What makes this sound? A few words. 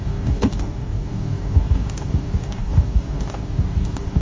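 computer keyboard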